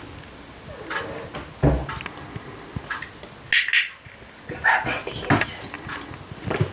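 Handheld training clicker giving one sharp double click about three and a half seconds in, as a kitten touches the target stick: the marker for the right behaviour. Faint small knocks and rustles of the kittens moving on the chair around it.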